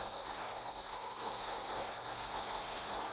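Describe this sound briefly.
Heavy rain pouring down steadily, an even high hiss.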